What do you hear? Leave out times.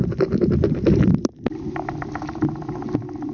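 Muffled underwater rumbling and gurgling picked up by an action camera during a spearfishing dive, with scattered small clicks.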